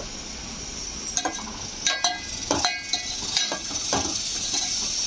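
Onions, chillies and spices sizzling steadily in hot oil for a tempering. A metal spoon stirring them clinks and scrapes against the metal pot several times.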